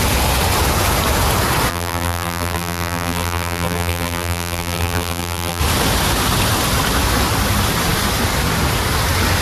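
Fountain water falling and splashing, a steady rushing.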